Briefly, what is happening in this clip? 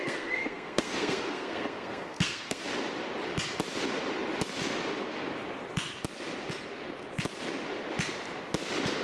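Fireworks display: aerial shells bursting in a rapid, continuous string of sharp bangs and crackles.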